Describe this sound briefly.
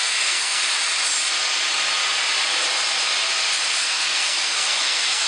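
Porter-Cable angle grinder running steadily with a high whine, its disc grinding the cutting edge of a steel Craftsman push mower blade to sharpen it.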